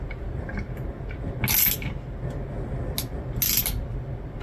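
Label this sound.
ratchet wrench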